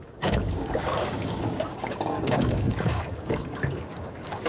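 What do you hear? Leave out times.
Scattered knocks and bumps on a small fishing boat as a freshly caught skipjack tuna is handled, over a low wash of wind and water.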